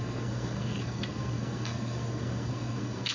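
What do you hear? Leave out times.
Steady low hum, with a few faint light clicks from handling a skincare jar and its contents.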